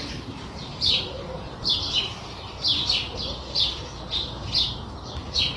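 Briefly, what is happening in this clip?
A small bird chirping.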